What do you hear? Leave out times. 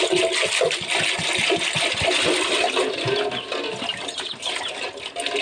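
Small birds chirping, with a few knocks.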